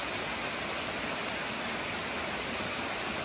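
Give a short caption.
Mountain creek water rushing steadily over rocks and down a small waterfall, a constant even wash.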